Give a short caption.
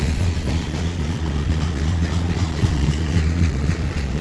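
Freight train cars rolling past at close range: a steady heavy rumble and clatter of steel wheels on the rails.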